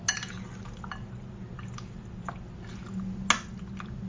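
Raw chicken pieces being mixed into a yogurt and spice marinade: soft wet squishing with scattered small clicks, two sharper ones just after the start and about three and a half seconds in, over a steady low hum.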